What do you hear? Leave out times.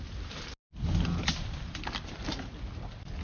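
Mangrove branches and leaves rustling, with irregular twig snaps and cracks, as people push through the scrub on foot.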